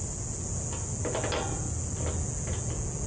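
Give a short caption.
Screwdriver working the screws of an air conditioner's sheet-metal fan lid as the fan baffle is tightened.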